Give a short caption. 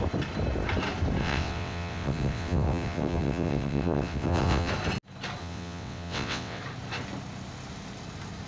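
Heavy diesel machinery running steadily.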